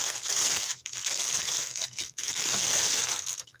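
Headphone packaging crinkling and rustling as a pair of headphones is handled and taken out, in two stretches with a short pause about a second in, stopping shortly before the end.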